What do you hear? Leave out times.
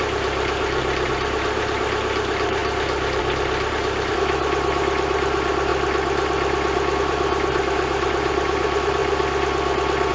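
Ford car engine idling as it warms up from cold, heard close up under the open bonnet on a 10W40 flush oil fill that can be heard moving around the engine.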